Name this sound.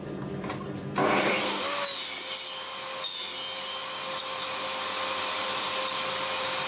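table saw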